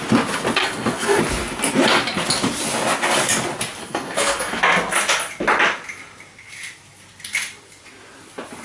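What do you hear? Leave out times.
Handling noise.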